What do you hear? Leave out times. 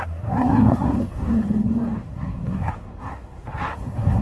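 Two dogs, a cane corso and a tan dog, growling in play while tugging against each other on a rope toy, in a string of short growls.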